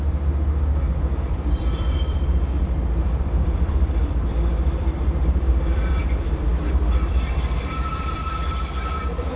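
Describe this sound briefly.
DART light rail train running through a track junction.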